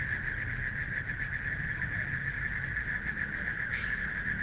碧湖公園, Taipei City - In the park
In the park, People walking and running, Traffic Sound, Frogs sound
Binaural recordings
Neihu District, Taipei City, Taiwan, 19 March 2014, 19:23